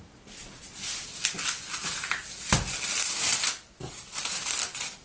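Plastic cling film crinkling and rustling as hands wrap it around a ball of dough, in uneven bursts, with one soft knock about halfway through.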